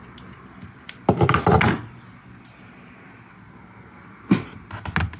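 Handling noise of a piccolo trumpet and its measuring tools in the hands: a quick cluster of loud clicks and knocks about one and a half seconds in, then a few softer clicks near the end.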